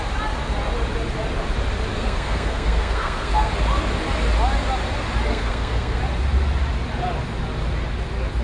Koblenz, main station, Deutschland - Koblenz Hbf
Arguments at the bus station in front of the main station Koblenz. Binaural recording.